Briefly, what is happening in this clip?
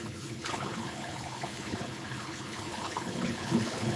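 Kitchen tap running into a stainless-steel sink while garlic scapes are rinsed by hand in a metal strainer under the stream. The splashing shifts as the stalks are moved.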